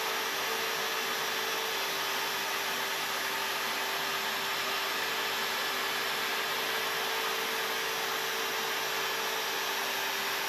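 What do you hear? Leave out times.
CNC router spindle running and cutting into a white-faced MDF board, with the dust-extraction vacuum drawing through a hose at the bit. The result is a steady, unbroken whine over a rushing hiss.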